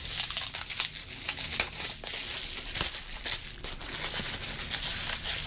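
Bubble-wrap plastic packaging crinkling and crackling continuously as hands pull it off a camera part.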